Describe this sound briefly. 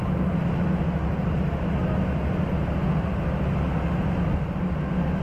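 Go-kart engine running steadily in a strong low hum, with a constant rushing noise over it.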